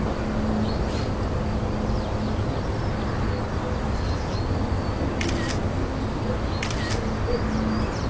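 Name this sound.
camera shutter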